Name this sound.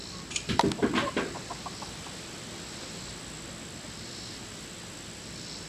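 chicken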